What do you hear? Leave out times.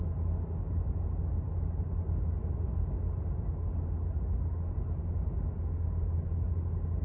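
Steady in-cabin driving noise of a 2011 Toyota FJ Cruiser cruising at about 60 mph: a low drone from its 4.0-litre V6 engine mixed with road and tyre noise.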